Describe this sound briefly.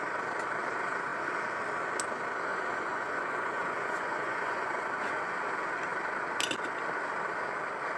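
Optimus Svea brass white-gas stove burning steadily under a pot of snow being melted.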